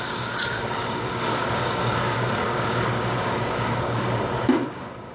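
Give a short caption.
Electric cut-off tool with an abrasive wheel running steadily.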